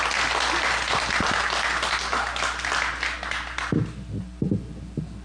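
Congregation applauding, the clapping dying away about three seconds in, followed by a few scattered knocks and thumps.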